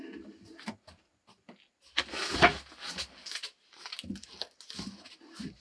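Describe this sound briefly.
Wooden knocks and thuds as log posts are handled and stood upright against a log wall.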